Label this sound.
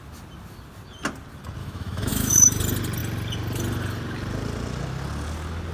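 vehicle engine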